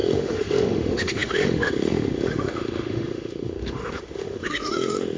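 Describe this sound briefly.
Hero motorcycle's small engine running at low speed, its pitch rising and falling as the throttle is worked while the bike is walked through mud.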